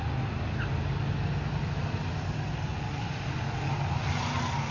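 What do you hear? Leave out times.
A pack of figure-8 train race cars running together, their many engines making a dense, continuous drone.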